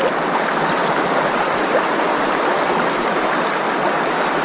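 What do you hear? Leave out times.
Steady rush of a river's current flowing past.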